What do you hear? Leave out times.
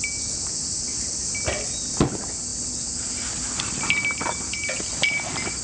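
Cicadas singing in a steady, high, dense chorus.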